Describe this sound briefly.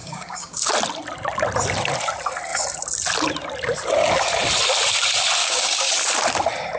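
Paddle strokes from a paddleboard: the blade dipping and pulling through lake water.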